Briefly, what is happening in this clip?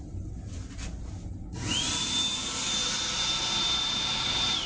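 Water running from the sink faucet in an M7 commuter-train restroom, over the train's steady low rumble with scattered clicks.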